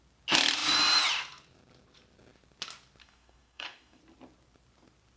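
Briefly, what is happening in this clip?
Cordless impact wrench run in reverse, hammering a wheel's lug nuts loose.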